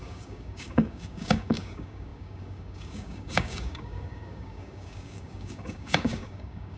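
Kitchen knife slicing an onion into wedges on a wooden cutting board: a handful of sharp, irregularly spaced knocks as the blade hits the board.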